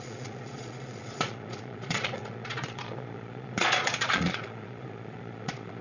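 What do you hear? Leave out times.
Microwave oven running with a steady hum, while the Jiffy Pop pan inside gives off scattered sharp pops and crackles, a dozen or so, some in quick clusters.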